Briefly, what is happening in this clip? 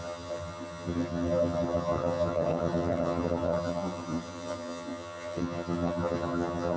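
Scuba diver's exhaled bubbles from the regulator, heard underwater.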